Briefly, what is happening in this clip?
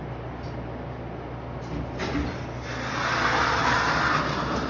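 A hydraulic passenger elevator (US Elevator SoftTouch, 1997) on a trip between floors.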